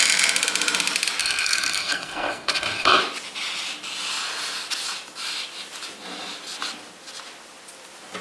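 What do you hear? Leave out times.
A hand rubbing and pressing on the rim of a paper speaker cone, a scratchy rustling.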